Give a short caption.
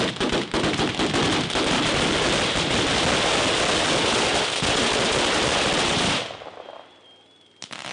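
Daytime Neapolitan-style fireworks battery (batteria alla napoletana).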